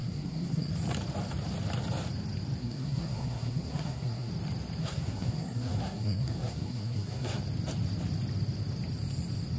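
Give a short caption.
Insects trilling steadily in a high, unbroken buzz over a low steady rumble. Occasional rustles and light knocks of someone moving through grass and brush and handling netting.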